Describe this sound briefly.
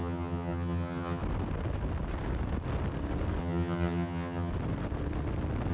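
Moto Guzzi Griso 1200 Sport's air-cooled V-twin engine running under way, with strong wind buffeting the microphone. The mix stays steady throughout.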